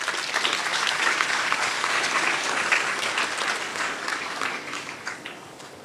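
Audience clapping after a speech, starting just after it ends and dying away near the end.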